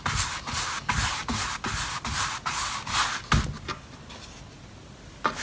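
Big flat paintbrush scrubbing acrylic paint back and forth across a stretched canvas, about two to three strokes a second. The strokes stop for a second or two past the middle, then start again.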